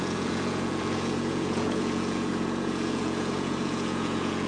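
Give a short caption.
Kubota B2601 compact tractor's three-cylinder diesel engine running steadily as the front-end loader scrapes and pushes dirt.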